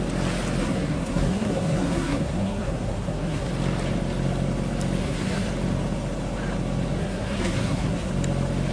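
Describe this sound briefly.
A sailboat's inboard diesel engine running at a steady cruising speed under way, with the occasional wash of water along the hull.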